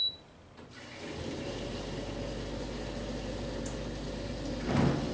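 Hisense portable air conditioner switched on: two short high beeps, then its fan starts up with a steady rush of air. About four and a half seconds in there is a thump, after which a low hum joins the airflow.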